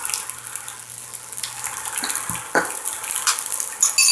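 Fried rice with peas and carrots sizzling steadily in a hot nonstick pan, with a few light ticks and a sharp ringing clink near the end.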